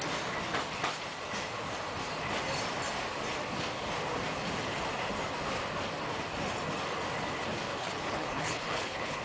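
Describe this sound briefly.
Tram running along the track, heard from inside the car: a steady rumble of steel wheels on the rails, with a few sharp clicks over the rail joints.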